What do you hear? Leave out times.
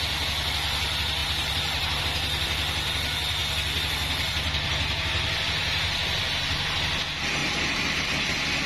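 Band sawmill (Bandsaw36) running with its blade ripping lengthwise through a mahogany log.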